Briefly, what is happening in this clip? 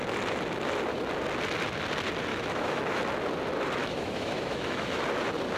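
Steady rush of wind over an action camera's microphone while skiing downhill, mixed with skis sliding and scraping over packed snow.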